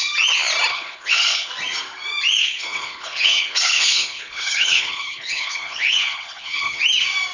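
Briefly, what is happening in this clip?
Conures squawking and chattering without a break.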